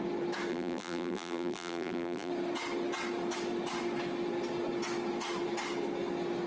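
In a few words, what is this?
hammer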